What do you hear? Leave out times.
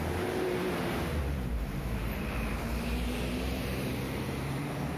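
Road traffic on a city street: a steady rumble of vehicles driving past.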